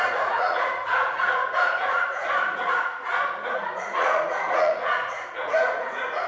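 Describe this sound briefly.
Many dogs barking and yelping over one another without a break.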